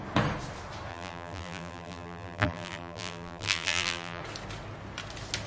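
Kitchen handling sounds over a steady low hum. Two sharp knocks on the counter come about half a second and about two and a half seconds in as the meat trays are moved. About three and a half seconds in there is a short crackle of plastic cling film as a knife slits the wrap on a foam tray of pork.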